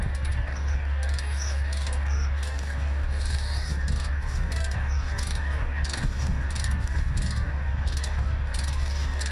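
Heavy diesel engine idling with a steady low rumble, under repeated short metallic clinks and rattles.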